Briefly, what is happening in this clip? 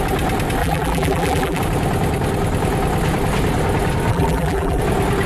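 Tractor diesel engine running, loud and noisy.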